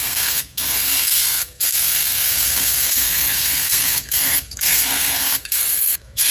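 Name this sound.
aerosol spray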